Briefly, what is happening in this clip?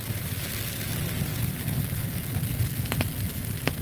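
A heap of dry grass burning fiercely, crackling and hissing with many sharp pops.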